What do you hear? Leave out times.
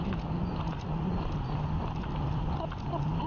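Wind buffeting the microphone of a horse rider's camera as a steady low rumble, with the horse's hoofbeats on the sandy trail faint underneath.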